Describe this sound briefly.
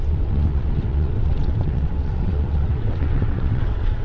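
Wind buffeting the microphone of a bicycle-mounted GoPro Hero 12 while riding, a steady low rumbling hiss.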